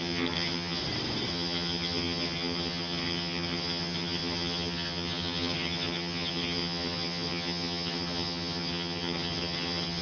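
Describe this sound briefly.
Steady, high-pitched insect chorus.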